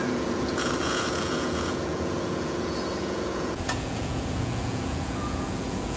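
Steady mechanical hum of workshop machinery, with a short burst of hissing about half a second in. The background changes about three and a half seconds in, and a few sharp clicks come near the end.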